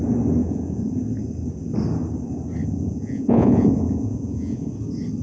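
Pencil strokes on paper as a leaf and its veins are drawn, over a steady high trill of crickets. One louder, sudden thump about three and a half seconds in.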